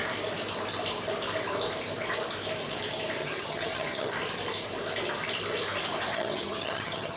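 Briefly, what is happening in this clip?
Small tabletop water fountain trickling and splashing steadily as water spills over stacked terracotta saucers into a shallow pond.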